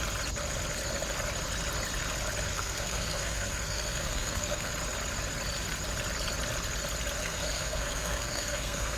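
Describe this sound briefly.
Small woodland stream trickling steadily, with a faint steady high whine and a series of faint, evenly spaced high peeps.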